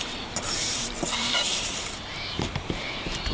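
Hands scraping damp soil mix out of a metal mixing bowl and pressing it into a black plastic seed container: soft rubbing and scraping, loudest about half a second in, with a few light knocks.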